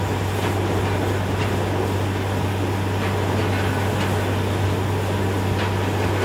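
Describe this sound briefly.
Truck-mounted borewell drilling rig running steadily during drilling, its engine and air compressor giving a constant low hum, with a steady rushing hiss of compressed air blowing water and cuttings out of the bore.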